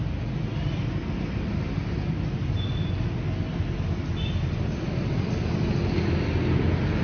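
Steady low outdoor rumble that swells a little toward the end, with two brief high chirps about two and a half and four seconds in.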